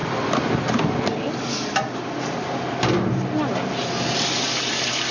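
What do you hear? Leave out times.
Dry rice grains poured into a stainless steel stockpot, a dense patter of small clicks.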